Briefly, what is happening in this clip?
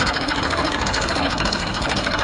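Eicher 480 tractor's diesel engine running steadily while the tractor tills the field, with an even firing pulse.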